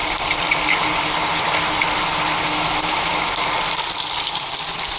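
Bathroom tap water running, a steady rushing hiss with a few small drip-like ticks, growing louder about four seconds in.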